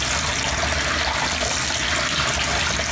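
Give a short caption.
Handheld shower head spraying water over a golden retriever's coat and into the bathtub, a steady hiss of running water.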